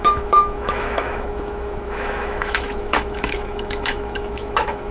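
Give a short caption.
Metal chopsticks and a spoon clinking and scraping against a stainless-steel pot and a metal rice bowl while eating, in scattered irregular clicks, some ringing briefly. A steady faint hum runs underneath.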